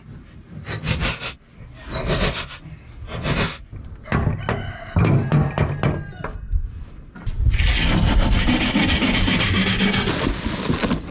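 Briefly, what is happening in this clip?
Repeated scraping strokes of a hand tool on the steel mower deck of a John Deere Z425B, coming in bursts with short pauses.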